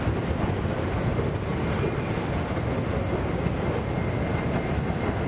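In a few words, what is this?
subway train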